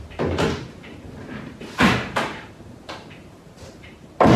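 The lid of a grand piano being lifted open and set on its prop stick: a few wooden knocks and scrapes, the loudest knock near the end.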